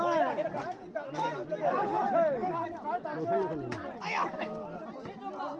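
Several people talking at once, overlapping chatter and calls, with a few short sharp clicks in between.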